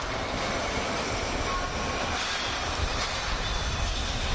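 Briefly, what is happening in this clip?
Steady mechanical running noise with a low rumble from a bridge-launching gantry's chain pulling unit hauling the launching chain, with a few brief high metallic squeals.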